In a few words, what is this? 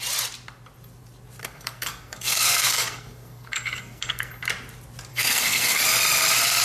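power drill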